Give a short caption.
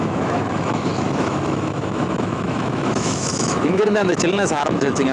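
Steady road and engine noise from a moving vehicle driving along a highway.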